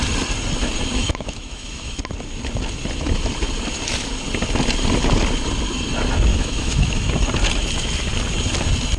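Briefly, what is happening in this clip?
Mountain bike riding fast down a dirt singletrack: knobby tyres rolling over dirt and leaves and the bike rattling over bumps, with a few sharp knocks and a constant low rumble.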